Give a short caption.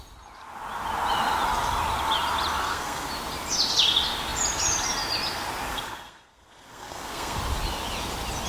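Woodland birds singing and calling in short chirps and trills over faint outdoor background noise.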